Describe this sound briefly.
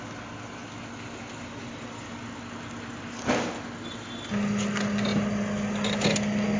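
Steady mechanical hum in the bus cab.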